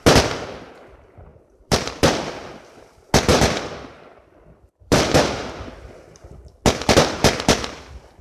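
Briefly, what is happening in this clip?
Aerial fireworks bursting overhead.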